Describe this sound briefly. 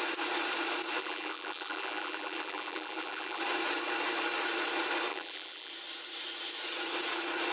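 Vertical band saw running, its blade rasping as it cuts a small copper-coloured sheet-metal disc, over a steady motor hum.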